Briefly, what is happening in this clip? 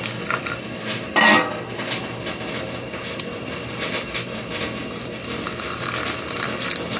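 Just-boiled water poured into a glass tumbler over dried butterfly pea flowers, in two spells.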